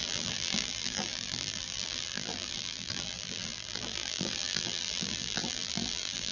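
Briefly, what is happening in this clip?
Sliced sausage sizzling as it fries in a wok, stirred with a utensil that scrapes and knocks against the pan many times.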